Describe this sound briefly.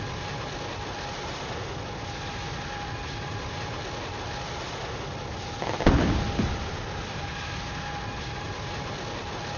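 Jet engines spooling up for a takeoff roll.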